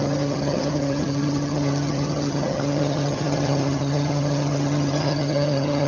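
Steady engine-like drone: a low hum with overtones and a noisy rumble that dips briefly now and then.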